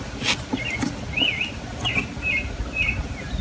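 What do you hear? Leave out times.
Small birds chirping in short repeated phrases, over a steady low hum.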